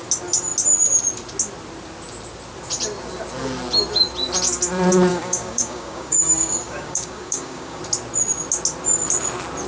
Gresham House, Calstock Rd, Gunnislake, UK - Wasps and Birds in an Apple Tree
In the garden of a 19th century mine captain's home in the Tamar Valley, there is an apple tree. I placed a ZOOM Q2HD microphone face-up underneath the tree.